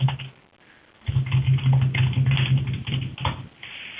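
Typing on a computer keyboard: a few keystrokes, a short pause, then a quick run of typing from about a second in.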